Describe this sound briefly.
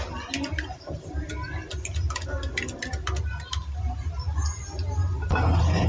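Fork clicking and scraping against a bowl while stirring dry flour and baking powder: faint, irregular clicks.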